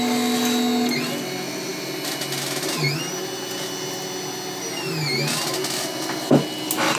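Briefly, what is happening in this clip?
Solidoodle 3D printer running, its stepper motors whining in pitches that rise, hold and fall with each move of the axes.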